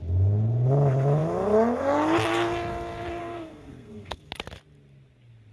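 Exhaust of a big-turbo BMW 440i's B58 turbocharged inline-six: a low running note, then the revs climb steadily for about two seconds, hold briefly and ease off, followed by a few sharp cracks.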